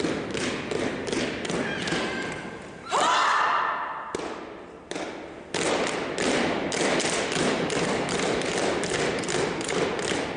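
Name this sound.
footsteps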